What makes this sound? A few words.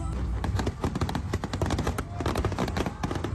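fireworks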